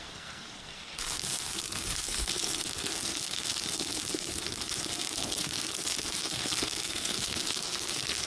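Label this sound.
frying food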